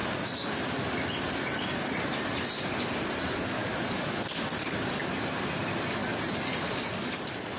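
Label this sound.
birds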